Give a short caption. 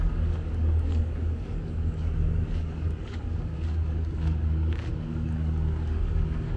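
Steady low mechanical hum of an aerial cable-car line running overhead.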